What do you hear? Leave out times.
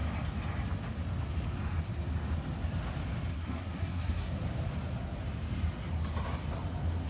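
Freight cars of a long train rolling past at close range: a steady, continuous low rumble of steel wheels on the rails.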